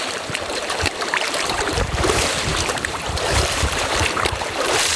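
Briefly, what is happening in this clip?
Water rushing and sloshing as someone wades through a shallow river, with clothing rubbing close against the microphone.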